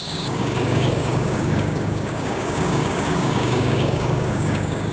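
A passenger jeepney's engine running as the vehicle approaches along the road, a steady low hum that comes in about half a second in.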